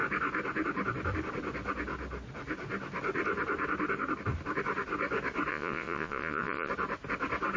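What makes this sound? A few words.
pencil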